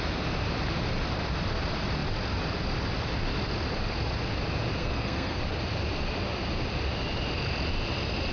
桃米巷, 埔里鎮桃米里, Nantou County - Walking in a small way
Walking in a small way, Frog chirping, Insect sounds, Stream